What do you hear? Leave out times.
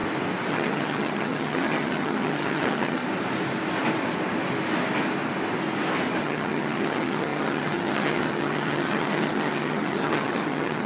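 Cuir corrugated-board printing machine running in production: a loud, steady mechanical clatter and hum with scattered light ticks.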